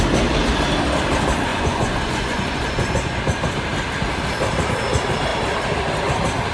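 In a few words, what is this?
passenger train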